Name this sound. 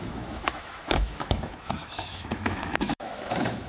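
skateboard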